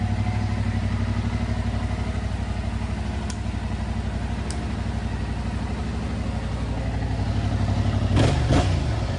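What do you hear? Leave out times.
Yamaha MT-07's 689 cc parallel-twin engine idling steadily on its stock exhaust.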